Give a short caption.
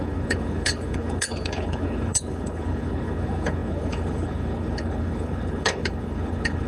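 Hand tools and metal parts clinking against each other while a truck's air dryer is being worked on. There are scattered light metallic clicks and taps, a dozen or so, over a steady low hum.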